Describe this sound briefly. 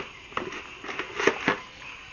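Scattered light clicks and taps.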